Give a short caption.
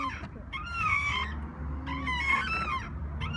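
A child's bucket-seat swing squeaking as it swings back and forth.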